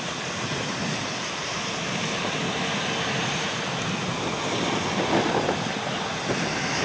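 Boeing 757's Rolls-Royce RB211-535 turbofans at takeoff power, the steady jet noise of the airliner accelerating down the runway, heard at a distance with wind on the microphone.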